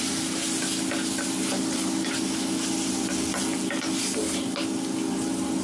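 A spatula scraping and clicking against a steel kadai as raw chicken pieces are stirred in hot oil, with scattered sharp clicks, the loudest about three and a half and four and a half seconds in. A faint frying sizzle runs underneath.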